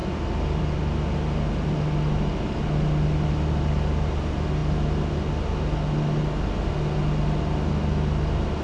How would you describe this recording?
Cooling Units Drone, All the perishable products waiting at the Port of Santa Cruz in truck trailers with refrigeration units turned on produce an all-masking drone.